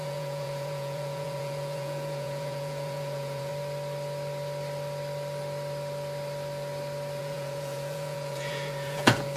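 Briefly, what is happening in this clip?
Steady machine hum.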